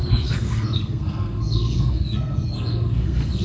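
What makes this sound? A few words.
chicken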